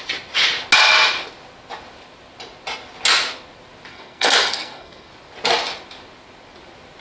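John Deere 185 fender pan being worked down into place on the tractor by hand: a series of short scrapes and rubs every second or so, with one sharp knock about a second in.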